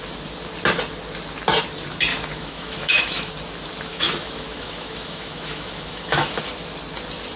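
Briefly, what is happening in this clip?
Qatayef shallow-frying in hot oil with a steady sizzle.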